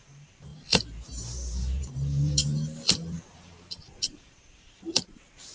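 Computer mouse clicking: three sharp clicks about two seconds apart, with a few fainter clicks between them, while a presentation is being opened for screen sharing. A faint low rumble runs under the middle clicks.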